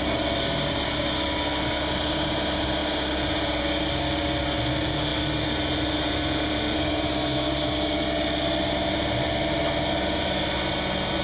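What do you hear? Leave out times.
Steady mechanical hum with a low rumble beneath it, running evenly with no change in speed.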